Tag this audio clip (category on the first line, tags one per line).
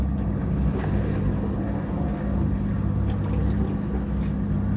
Sound effects > Objects / House appliances
Dji-mic3
omni